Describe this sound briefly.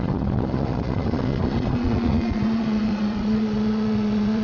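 Sport motorcycle engine heard from on board, with rushing wind noise. The engine note falls as the bike brakes hard into a corner, holds a steady low note through the turn.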